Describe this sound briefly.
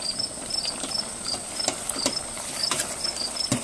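Crickets chirping in a quick, regular pulsing rhythm over a steady high whine, with a ladle clicking and scraping now and then against the aluminium pot as the curry is stirred.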